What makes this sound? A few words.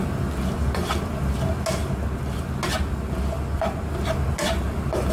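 spatula stirring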